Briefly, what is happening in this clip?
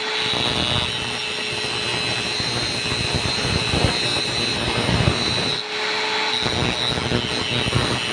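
Bosch angle grinder with a thin cut-off disc, running with a steady whine while the disc grinds the freshly cut end of a threaded steel bolt into a slight taper. The grinding comes in several passes with short breaks.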